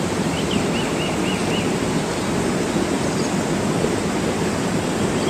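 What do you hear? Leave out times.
Steady rush of a rocky stream, with birds chirping and trilling over it now and then.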